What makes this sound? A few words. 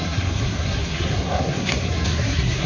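kitten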